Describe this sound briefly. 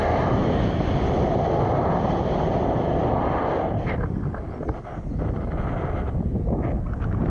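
Airflow of a paraglider in flight buffeting the camera's microphone.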